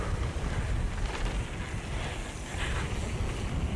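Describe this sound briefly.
Wind buffeting the action camera's microphone as a mountain bike descends a wet trail, over a constant low rumble of tyres and ground noise, with scattered short rattles and clicks from the bike over bumps.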